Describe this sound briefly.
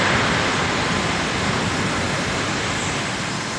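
Jet airliner rolling past on landing.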